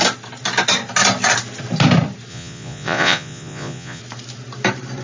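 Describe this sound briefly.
Pans and cutlery clattering at a gas stove.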